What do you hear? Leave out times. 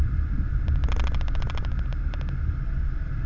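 Jeep Wrangler TJ engine running at low speed, with a steady low rumble. A few heavy thumps and rattles come as the Jeep works over rough ground.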